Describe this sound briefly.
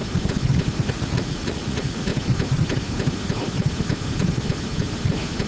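Pen stylus tapping and scraping on a writing tablet as handwriting is put down stroke by stroke: many small irregular clicks over a steady low rumble.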